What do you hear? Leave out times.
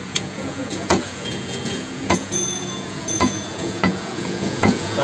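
Heavy butcher's cleaver chopping beef on a wooden log chopping block.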